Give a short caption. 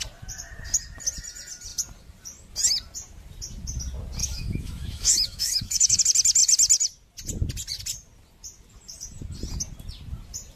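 Caged sogon sunbird singing in fast, high-pitched rapid-fire trills.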